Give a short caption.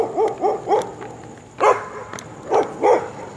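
Stray street dogs barking at a skater.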